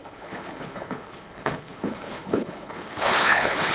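Handling noise as troll dolls are moved about: a couple of light knocks, then about three seconds in a loud, hissy rustling as the next doll is brought out.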